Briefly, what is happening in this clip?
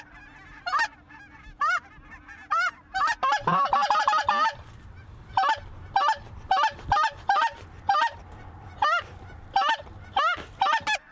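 Goose calls blown by hunters in a constant run of rapid, evenly spaced honks and clucks to work a large flock of Canada geese.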